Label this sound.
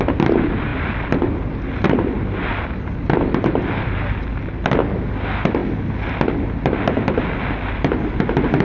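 fireworks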